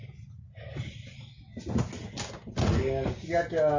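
A few short knocks and clicks, the sharpest about three seconds in, followed by brief low speech near the end.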